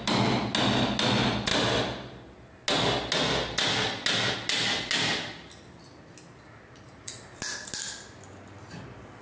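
Hammer blows on a wood chisel cutting into a pine block: two runs of five or six sharp strikes, about two a second, with a short pause between, then a few lighter taps near the end.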